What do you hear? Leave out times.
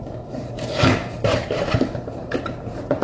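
Cardboard keyboard packaging handled and opened.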